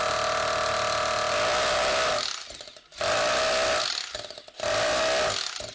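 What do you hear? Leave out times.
Makita AVT rotary hammer set to hammer-drill mode.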